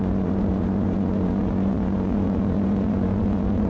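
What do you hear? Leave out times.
Triumph Scrambler 1200 XC's 1200 cc parallel-twin engine running steadily at cruising speed, over a low rush of wind and road noise.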